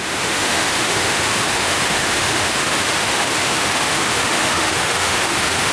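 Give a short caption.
Heavy rain falling steadily, an even hiss of drops splashing on a surface.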